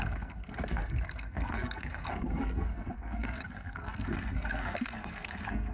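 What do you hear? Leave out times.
Water splashing and sloshing right at the microphone as a surfer paddles a surfboard prone through the surf, with many sharp spatters.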